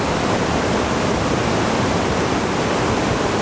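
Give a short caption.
Waterfall's steady rush of falling water.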